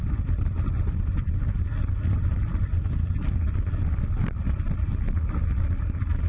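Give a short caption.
Steady wind rumble and buffeting on a handlebar-mounted camera's microphone while riding down a dirt trail, with a noise haze above the low rumble.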